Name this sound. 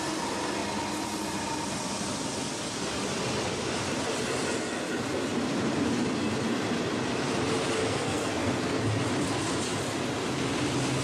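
freight train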